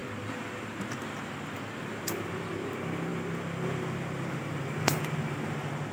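Shimano Nasci 6000 spinning reel being cranked to show that it works: a steady soft whir, with a few light clicks.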